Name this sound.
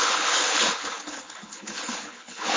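rustling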